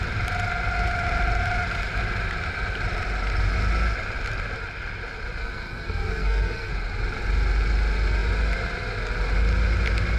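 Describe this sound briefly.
Go-kart engine heard from onboard, running continuously and rising and falling in pitch as the kart accelerates and slows through the corners, over a heavy low rumble.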